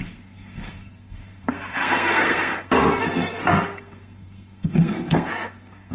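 Kitchen handling: a scraping rub for about a second, then a plate set down on the counter with two sharp knocks, followed by a few lighter taps and clinks.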